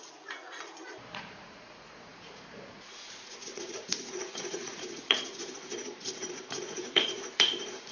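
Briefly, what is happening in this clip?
Krupuk crackers frying in hot oil in a wok, a dense sizzle and crackle with the clink of a metal fork turning them.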